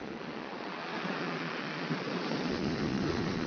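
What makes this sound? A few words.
waves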